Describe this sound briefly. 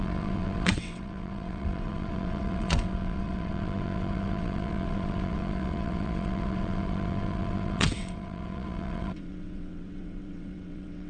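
A handsaw cutting a 2x4 stud with quick back-and-forth strokes.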